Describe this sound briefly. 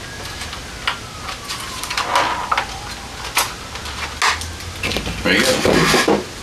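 A composite fuselage shell being flexed and worked out of its mold by hand: irregular sharp clicks, cracks and creaks as the part releases from the mold surface.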